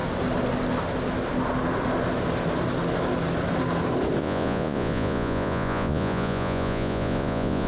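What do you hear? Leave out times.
Waves and surf washing through the inlet, with wind buffeting the microphone.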